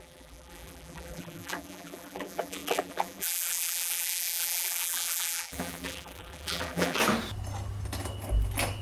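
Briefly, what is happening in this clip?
Workshop handling of an engine cylinder head.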